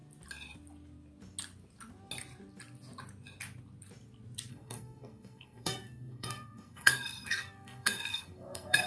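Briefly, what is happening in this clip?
Metal spoon scraping and clinking against a ceramic dinner plate while scooping up rice, with many sharp, irregular clinks.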